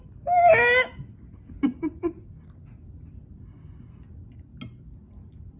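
One short high-pitched whine-like vocal sound, under a second long, about half a second in, followed by a few soft clicks about two seconds in.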